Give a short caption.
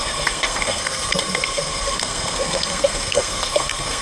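Scuba diver's breathing heard underwater through the camera's microphone.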